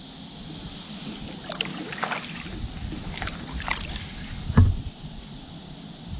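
Kayak paddling: a run of short splashes and drips as the paddle blades dip and lift, then a single loud knock about four and a half seconds in, over a steady low water and wind background.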